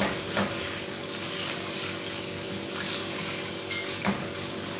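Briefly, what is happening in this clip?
Chicken pieces and sliced onions sizzling in hot olive oil in a ceramic-coated pan, stirred with a spatula that scrapes and knocks against the pan now and then.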